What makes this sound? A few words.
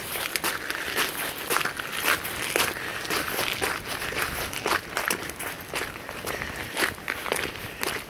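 footsteps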